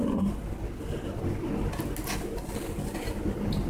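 Rotary cutter's round blade rolling through shirt fabric on a table, a faint steady sound, after a brief hummed voice at the start.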